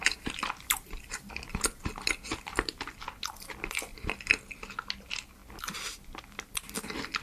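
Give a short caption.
Close-miked chewing of a mouthful of whipped-cream sponge cake: steady, irregular wet mouth smacks and small clicks.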